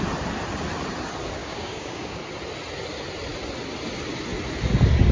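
Surf washing on the shore, a steady rushing noise. About four and a half seconds in, wind starts buffeting the microphone with a louder low rumble.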